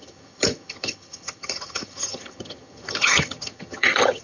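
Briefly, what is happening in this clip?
Slime being handled by hand, with scattered short sticky pops and tearing crackles as it is pulled and squeezed.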